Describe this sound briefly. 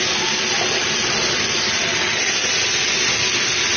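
Egg curry sizzling in a black iron karahi while a metal spatula stirs and scrapes the pan in several bouts of clinks and scrapes over a steady sizzle.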